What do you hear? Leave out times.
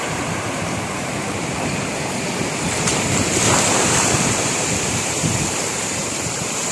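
Sea waves washing, with wind buffeting the microphone.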